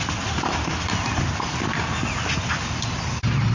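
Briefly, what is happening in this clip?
Tennis balls being struck by rackets and bouncing on clay courts during a rally: a string of sharp, irregular pocks.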